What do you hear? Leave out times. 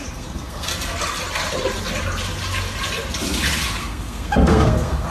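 Water running and splashing in a kitchen sink as dishes are washed by hand.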